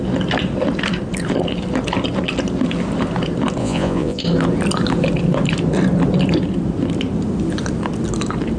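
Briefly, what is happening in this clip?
Close-miked biting and chewing of raw salmon sashimi, with many small irregular mouth clicks.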